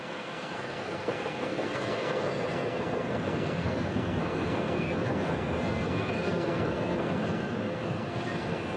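Double-stack intermodal well cars of a freight train rolling past at speed: a steady, loud rumble and clatter of steel wheels on rail, with faint high squealing tones over it.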